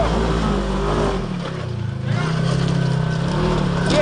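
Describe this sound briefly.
Off-road side-by-side engines revving up and easing off again and again while crawling up steep rock ledges.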